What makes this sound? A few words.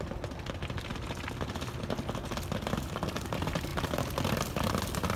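horse hooves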